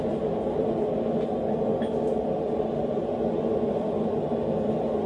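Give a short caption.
Steel blacksmithing tools and tongs clinking a few times against a steel bolster block, over a steady low drone.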